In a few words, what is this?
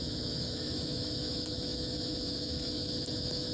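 wood fire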